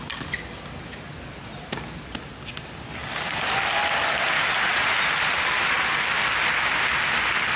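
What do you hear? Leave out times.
Tennis rally on a hard court.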